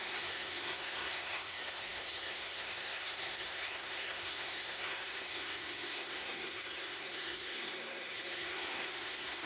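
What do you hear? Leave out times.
Electric 450-size RC helicopter (Trex 450 clone) spooling up for a stability test.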